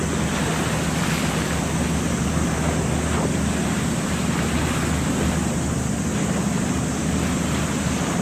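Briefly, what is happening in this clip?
Steady wind and sea noise over a low, even hum.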